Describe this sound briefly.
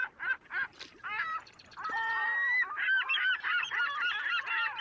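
A flock of geese honking.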